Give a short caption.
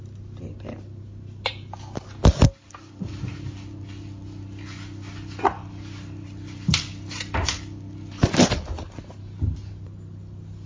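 Milk being poured into the bowl of a Bimby (Thermomix) food processor as it weighs 500 g for béchamel.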